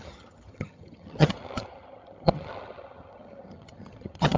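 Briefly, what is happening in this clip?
Rifle shots from several soldiers' assault rifles, single shots and quick pairs at irregular intervals.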